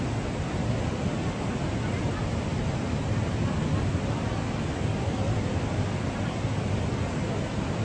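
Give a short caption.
Artificial waterfall pouring from the underside of a road bridge into a canal: a steady, even rush of falling water splashing onto the water surface.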